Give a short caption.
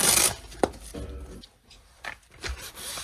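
Padded nylon rifle carrier being handled.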